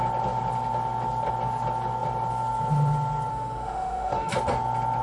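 A small electric motor running steadily with a hum and a whine, with a few clicks shortly before it cuts off suddenly near the end.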